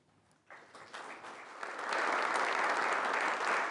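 Audience applauding: a few scattered claps begin just under a second in and swell into full, steady applause by about halfway through.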